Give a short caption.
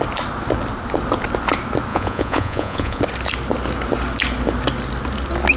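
Close-up chewing of balut, a boiled fertilised duck egg, with many small sharp clicks and crackles scattered throughout.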